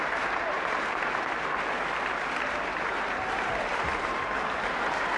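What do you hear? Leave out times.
Large arena crowd applauding and cheering steadily.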